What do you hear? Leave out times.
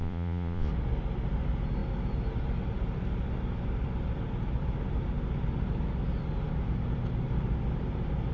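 A steady, loud, low engine rumble with a faint machinery hum that does not change. A few faint clicks sit on top of it.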